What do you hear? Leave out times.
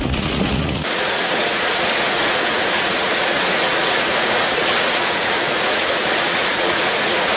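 Heavy hail and rain falling.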